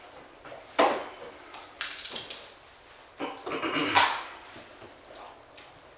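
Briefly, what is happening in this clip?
A standard poodle in labour vocalising briefly a few times.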